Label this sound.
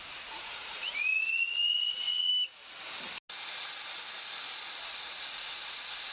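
steam locomotive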